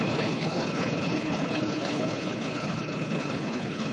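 Steady drone of fire engines running at a fire scene, with a faint steady high whine over it.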